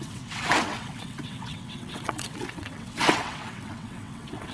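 Water splashing in a shallow muddy ditch, two short splashes about two and a half seconds apart, over a low steady hum.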